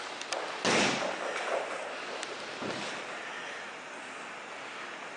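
A thrown ball bouncing on a rubber-matted floor in a large echoing hall: a couple of quick thuds just after the start, a loud one about a second in that rings on, then a weaker bounce.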